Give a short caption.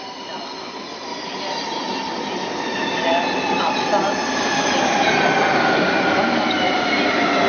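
SBB RABe 503 tilting electric train running into the station and slowing, its electric drive whine falling steadily in pitch over rail rumble, with high wheel squeal. The sound fades as the train draws away.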